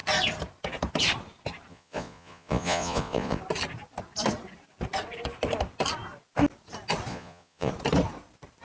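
Soft, irregular taps, pats and scrapes of hands and a metal scraper working scallion-pancake dough on a stainless-steel counter, with two sharper knocks, one about halfway through and one near the end.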